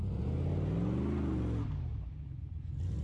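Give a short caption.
Chevrolet small-block 305 V8 in a 1989 CK1500 pickup being revved hard as the truck slides on snow; the engine pitch rises and falls several times, with a rushing hiss at times.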